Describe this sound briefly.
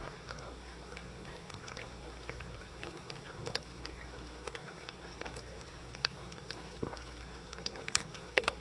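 Blue tortoiseshell cat chewing a raw chicken back.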